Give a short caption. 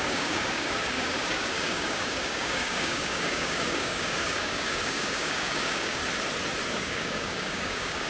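Heavy rain falling steadily in a dense, even hiss.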